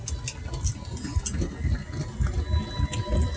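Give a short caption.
NEMA 17 stepper motor with a 3D-printed planetary gearbox running slowly.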